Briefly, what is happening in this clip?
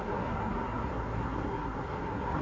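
Road and engine noise heard inside a car driving on a worn paved road.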